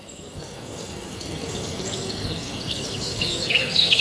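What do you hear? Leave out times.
Birds chirping over a steady background hiss.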